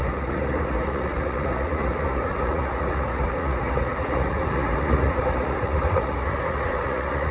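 Seljalandsfoss waterfall pouring down close by: a loud, steady, even rush of falling water with no breaks.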